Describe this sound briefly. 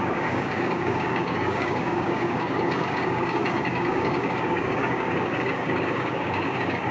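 Large engine lathe running, with a steady, dense mechanical clatter.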